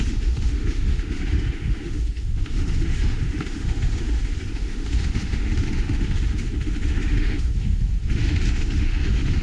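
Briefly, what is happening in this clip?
Wind buffeting a GoPro Hero 5's microphone on a mountain bike descending a dirt trail, mixed with the rumble of tyres rolling over dirt and gravel. Loud and continuous, thinning briefly a few times.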